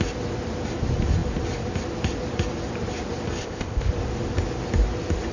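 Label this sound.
stylus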